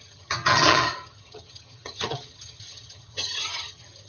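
A spatula scraping and stirring grated fresh coconut around a kadhai in a little ghee: three scraping strokes, the first about half a second in and the loudest, with no real sizzle.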